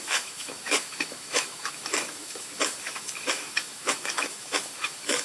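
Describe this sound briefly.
Close-miked chewing of a mouthful of raw leafy greens.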